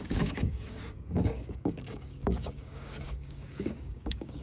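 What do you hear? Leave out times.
Cardboard shipping box and its foam-wrapped parts being handled: irregular knocks and taps of cardboard with rustling of plastic and foam wrap. A steady low hum runs underneath.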